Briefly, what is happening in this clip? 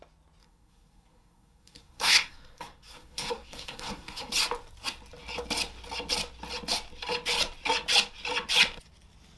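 Hand plane taking quick strokes across a quartersawn jacaranda blank. The strokes come in two runs.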